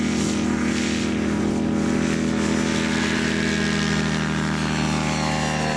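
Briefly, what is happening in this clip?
The engine and propeller of a CGS Hawk single-seat ultralight aircraft in flight, flying past.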